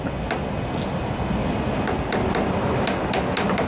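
Sharp metallic clicks from a steel feeler gauge set and the loosened ignition coil as the .012 in blade is worked into the gap between the coil and the flywheel magnets: one click, then a quick run of about eight more.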